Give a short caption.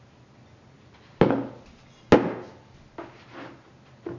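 Soft tofu stew bubbling in a stone pot over a gas burner.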